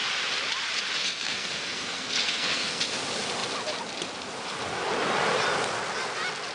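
Surf breaking and washing up a pebble beach, a continuous rushing hiss that swells louder about four and a half seconds in as a bigger wave surges up the stones.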